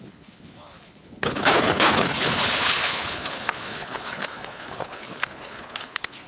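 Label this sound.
explosion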